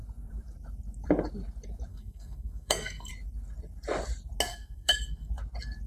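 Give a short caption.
Metal forks and spoons clinking and scraping on ceramic dinner plates while eating: about half a dozen separate sharp clinks.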